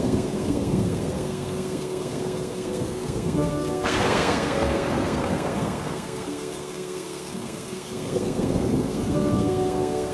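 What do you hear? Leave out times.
Thunderstorm: rain falling steadily while thunder rumbles in several long rolls.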